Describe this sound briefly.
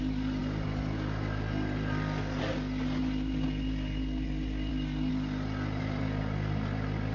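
Kubota 26 hp compact diesel tractor engine running steadily, with a few faint knocks.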